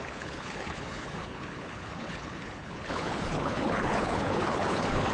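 Small sea waves lapping and washing over rocks in the shallows, steady at first, then abruptly louder and splashier about two-thirds of the way in.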